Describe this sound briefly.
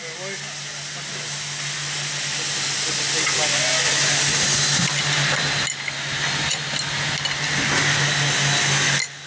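Light metal clicks and knocks as a power hammer's connecting rod big end and its cap are fitted onto the crankshaft.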